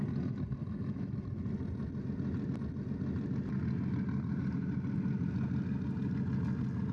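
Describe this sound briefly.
Traxxas TRX-4 Defender RC crawler driving off-road, its AXE550 2700kV brushless motor and geared drivetrain running with a steady whine.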